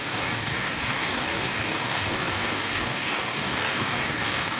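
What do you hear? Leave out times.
Ground fountain fireworks spraying sparks.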